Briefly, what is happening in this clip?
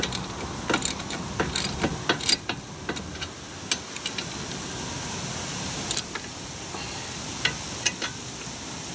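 Irregular sharp metallic clicks and clinks of a wrench working the caliper bracket bolts on a Toyota Camry's front brake as they are tightened snug, over a steady outdoor hiss.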